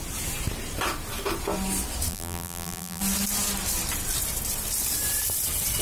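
A cow mooing in the background: one low call that rises in pitch and then holds, about two seconds in. Leaves rustle and stems snap as green tomatoes are picked from the plant.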